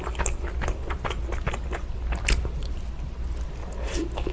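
Close-miked biting and chewing of a cheese and steak pizza slice: a string of small wet mouth clicks and light crunches, with a louder crunch about halfway through.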